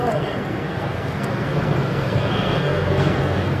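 Steady low background rumble and hum with no distinct events.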